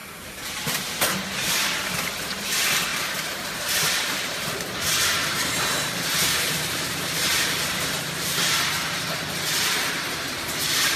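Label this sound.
packing machine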